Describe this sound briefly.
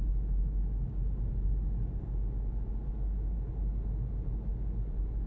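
Steady low rumble of a car's engine and tyres on the road, heard from inside the car, with a few faint clicks scattered through it.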